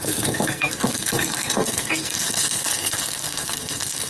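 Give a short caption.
Hot oil sizzling and crackling in a frying pan with fried vegetable residue.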